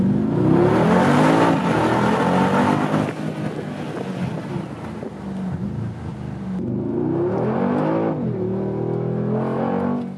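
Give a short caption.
Mercedes-AMG G63's 4.0-litre twin-turbo V8 revving and accelerating. The engine note rises and falls several times.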